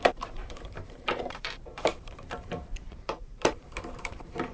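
Irregular light clicks and small rattles of a hand screwdriver and loose screws being handled while the screws are taken out of a UPS's metal case.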